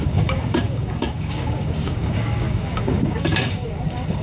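A metal ladle clinking and scraping against a stainless steel pot as thick sauce is scooped out: a handful of sharp clicks, some ringing briefly, over steady background noise.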